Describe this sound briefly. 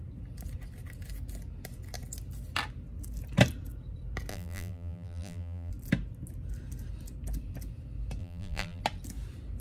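Glossy slime being scraped and peeled off a plastic container lid with the fingers into its tub: irregular small sticky clicks and crackles.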